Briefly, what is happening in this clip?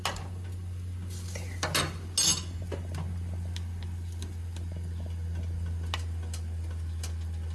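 Scattered light clicks and taps of a plastic spoon knocking against a small saucepan of boiling water.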